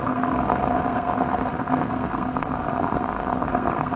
Sound effects > Other
Broken audio head crackle
Sound of a JVC BR-8600E VHS recorder's broken/misaligned audio head that outputs crackling/noise when the tape is in pause mode. Recorded via the BlackmagicDesign Decklink Studio 4K.
hiss, noise, record, dust, surface-noise, linear, crackle, head, VHS, analog